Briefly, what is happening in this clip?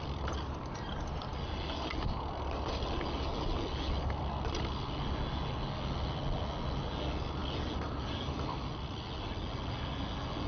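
BMX bike rolling over concrete: steady tyre and drivetrain rumble under a handlebar-mounted camera.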